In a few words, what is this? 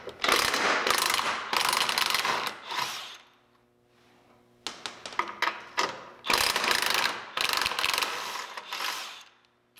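impact wrench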